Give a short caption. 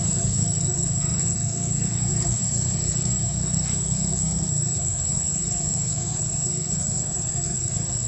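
Steady high-pitched drone of insects in the forest, with a low, uneven rumble underneath throughout, like a distant engine.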